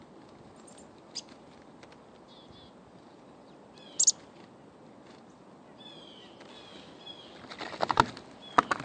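Black-capped chickadees calling, with short high notes and a quick bright call about halfway, then a run of repeated notes. Near the end there are a few loud sharp knocks, the loudest sound here.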